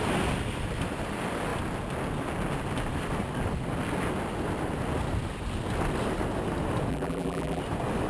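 Steady wind buffeting the microphone, with water rushing along the hulls of a Magnum 21 sailing catamaran under way.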